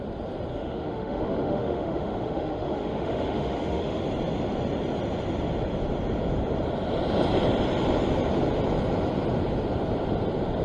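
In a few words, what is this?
ocean waves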